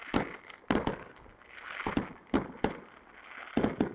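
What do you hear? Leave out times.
Fireworks going off in quick succession.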